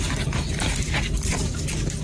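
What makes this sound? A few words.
playing cards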